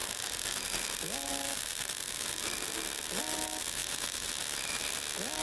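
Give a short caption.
MIG welding arc hissing steadily as a root pass is run around a 12-inch steel pipe joint.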